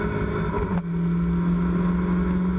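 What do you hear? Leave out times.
Locost race car engine heard from the open cockpit, running hard at high revs.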